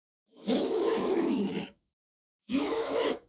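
Pencil scraping along a steel rule across a red cedar soundboard, marking a layout line in two strokes: a longer one of about a second and a half, then a shorter one near the end.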